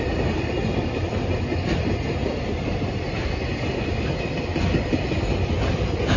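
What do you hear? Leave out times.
Container wagons of a long JR Freight train rolling past at speed, their wheels clacking over the rail joints in a steady rumble.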